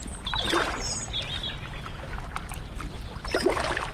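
Kayak paddle blades dipping into still canal water: two strokes about three seconds apart, the second the louder. A few short high chirps sound between half a second and one and a half seconds in.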